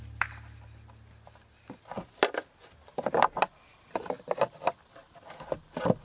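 Engineered-wood lap siding board being handled and set against the house wall: a scattered series of short knocks, taps and scrapes of board on board and on the wall.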